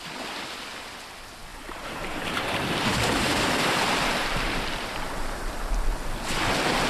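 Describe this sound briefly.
Small waves washing up onto a sandy shore and drawing back.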